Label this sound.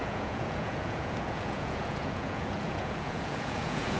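tugboat engine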